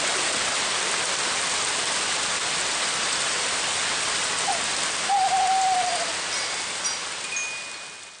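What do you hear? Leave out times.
Nature ambience of steady rushing water.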